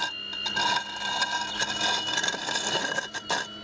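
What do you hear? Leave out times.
Radio-controlled Hitachi 870 excavator model at work: the steady whine of its drive motors, stopping and starting as it moves, over the metal bucket scraping and clinking through gravel and broken concrete.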